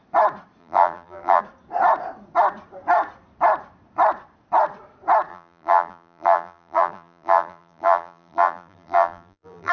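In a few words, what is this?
dog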